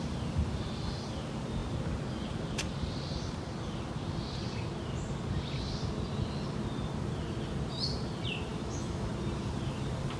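Birds chirping in short, scattered calls over a steady low rumble, with one sharp click about two and a half seconds in.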